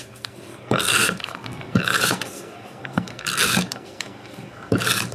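Tape runner drawn across paper in four short strokes, roughly one a second, laying adhesive to stick paper layers together, with small clicks of paper being handled between strokes.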